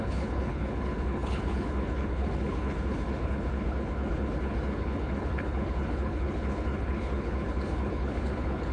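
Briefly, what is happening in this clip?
Canadian-built diesel-electric locomotive No. 592 idling close by.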